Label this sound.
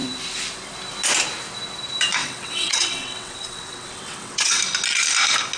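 cutlery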